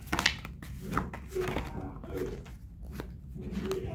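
Tarot deck being shuffled by hand: a series of short papery card slides and flicks, the loudest about half a second in, as cards are pulled from the deck.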